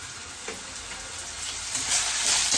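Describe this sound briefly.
Shredded vegetables sizzling as they stir-fry in a steel wok, with a spoon clinking and scraping against the pan.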